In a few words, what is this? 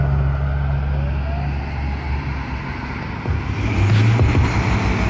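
siren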